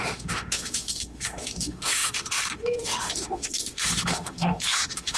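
Trading-card pack wrappers crinkling and tearing as packs are ripped open by hand, in a quick, irregular run of crackles.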